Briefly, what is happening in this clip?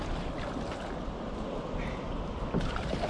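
Wind on the microphone and choppy sea water lapping and slapping against a plastic kayak hull.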